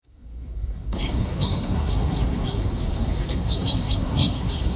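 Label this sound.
birds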